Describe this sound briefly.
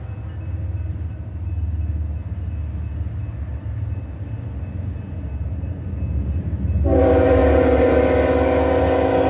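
BNSF freight locomotive air horn sounding a chord.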